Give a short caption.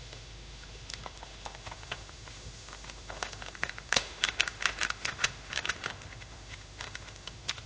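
Plastic retort pouch crinkling and crackling as it is squeezed and shaken out over a frying pan, in many quick irregular clicks.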